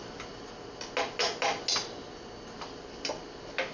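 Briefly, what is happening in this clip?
Scattered sharp clicks and ticks, a dozen or so at uneven spacing, some in quick pairs, as the screws of an AMD Wraith Stealth stock CPU cooler are tightened down onto the motherboard's backplate.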